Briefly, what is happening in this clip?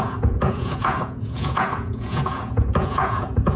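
Kitchen knife chopping an onion on a wooden cutting board.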